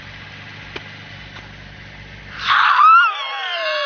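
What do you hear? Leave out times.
A vehicle's engine running steadily.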